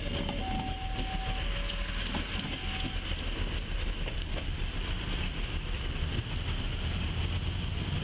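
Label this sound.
train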